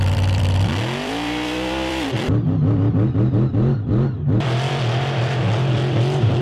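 A 1520 hp King Sling mega truck engine revving hard. The pitch climbs about a second in, then rises and falls rapidly several times a second before holding high revs with smaller swings.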